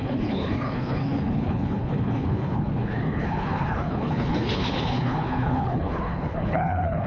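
Big Thunder Mountain Railroad mine-train coaster rumbling and rattling along its track, heard from on board with wind on the microphone. Riders whoop several times over the train's noise.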